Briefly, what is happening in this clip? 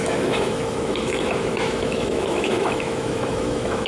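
Soft, wet eating sounds of thick noodles in spicy tteokbokki sauce being slurped and chewed: scattered small smacks and squishes over a faint steady hum.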